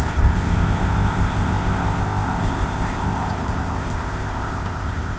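2018 Toyota Prado SUV driving at speed, heard from inside the cabin: a steady deep rumble of engine and tyre noise.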